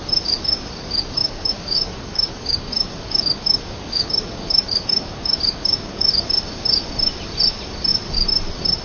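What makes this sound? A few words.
cricket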